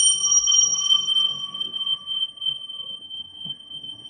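A small hand-held metal singing bowl struck once with a striker, ringing on with a long, slowly fading tone that wavers in an even pulse about three times a second. Its brightest overtones die away within the first couple of seconds, leaving the lower ring.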